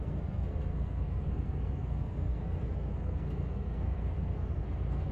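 Mercedes Actros HGV heard from inside the cab at motorway cruising speed: a steady low drone of engine and road noise.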